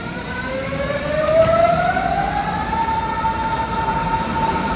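Berlin S-Bahn electric train pulling away: its traction drive whines in several tones at once, rising in pitch as the train accelerates for about three seconds, then holding steady, over the rumble of the train.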